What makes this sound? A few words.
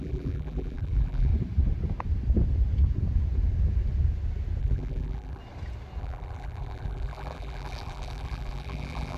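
car engine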